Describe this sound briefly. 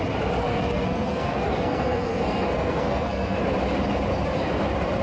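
JR Yamanote Line electric commuter train passing along the tracks, a steady rumble of wheels on rail with a steady hum over it.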